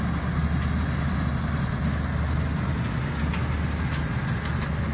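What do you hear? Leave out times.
Old combine harvester running steadily while harvesting rice: a low engine hum that grows louder as the machine approaches.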